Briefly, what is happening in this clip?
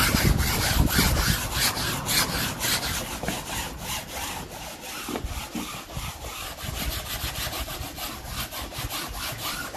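A wet cloth scrubbed back and forth over a mattress's fabric cover: a steady run of quick rubbing strokes.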